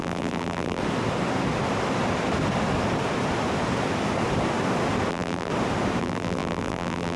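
Ocean surf breaking and washing up onto a beach, a steady rushing wash of waves.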